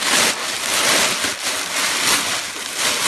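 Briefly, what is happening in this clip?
Tissue paper rustling and crinkling irregularly as hands dig through it in a gift box.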